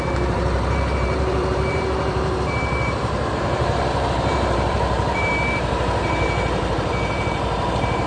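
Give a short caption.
Honda SES 125 Dylan scooter's single-cylinder four-stroke engine idling steadily.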